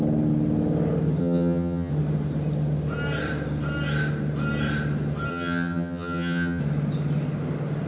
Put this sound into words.
Sound effects > Other mechanisms, engines, machines
Single-engine plane birds
A single-engine plane. Short flyover with birds entering.